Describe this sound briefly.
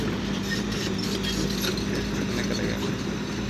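Heavy diesel truck engine running steadily as it pulls a low-bed trailer heavily loaded with steel rebar over a rough dirt track, with intermittent rattles and knocks from the trailer and its load.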